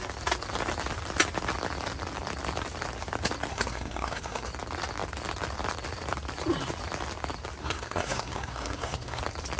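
Light rain pattering on the tent fabric: a steady hiss of many scattered drop ticks. Occasional louder clicks and clatters come from a small aluminium roll-top camp table being taken apart, its slatted top rolled up and its legs folded.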